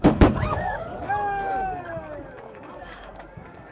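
Two sharp, loud bangs close together, then a person's drawn-out call that falls slowly in pitch.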